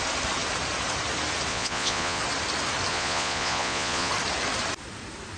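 Steady rain falling, an even hiss with a few single drops ticking through it; it turns suddenly quieter about four and a half seconds in.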